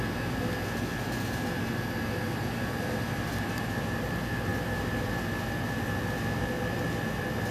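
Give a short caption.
Steady hum of laboratory equipment cooling fans and air handling, with a faint constant high-pitched whine over it.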